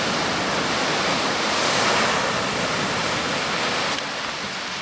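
Surf breaking and washing around in shallow water, swelling to a peak about two seconds in.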